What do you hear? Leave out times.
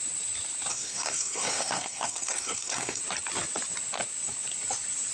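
Knife chopping eel into chunks on a plastic sack: a scatter of irregular taps and knocks as the blade and pieces hit the plastic.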